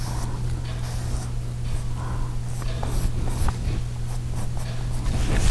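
Paintbrush working paint into a canvas shopping bag in repeated, irregular strokes, over a steady low electrical hum.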